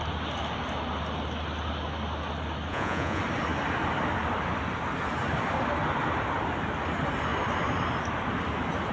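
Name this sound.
road traffic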